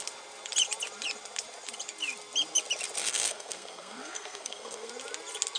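Hands squeezing and kneading a doughy banana-and-rice-flour bait in a plastic basin: soft squishing with quick clicks of fingers against the bowl, and a brief louder rustle about halfway through. Faint bird chirps sound in the background.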